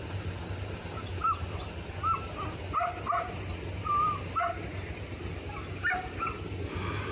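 A dog barking and yipping about seven times in short, high calls, two of them in quick succession about two and a half seconds in, over a steady low background rumble.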